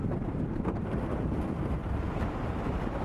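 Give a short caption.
Aluminium motor boat running steadily at speed, its engine and the hull rushing over water and slushy broken ice, with a few sharp knocks along the way.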